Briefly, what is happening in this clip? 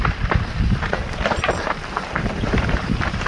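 Mountain bike riding over rough, rocky ground: rapid clatter and rattling of the tyres and bike over stones, with wind rumbling on the microphone.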